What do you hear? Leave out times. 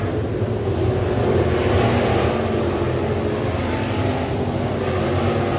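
A pack of dirt-track stock cars running at speed with their engines at full throttle.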